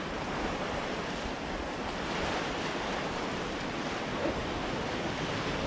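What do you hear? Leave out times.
Rushing river water around a paddled raft, with wind buffeting the microphone: a steady, unbroken wash of noise.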